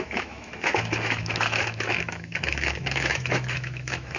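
Plastic packaging crinkling and rustling in short, irregular crackles as a laptop power adapter in its plastic bag is handled and drawn out of the box. A faint low hum sits underneath from about a second in.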